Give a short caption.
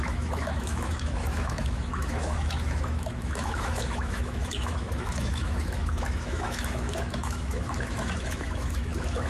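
Pool water splashing and lapping around a person exercising in it: a steady patter of small splashes over a low steady hum.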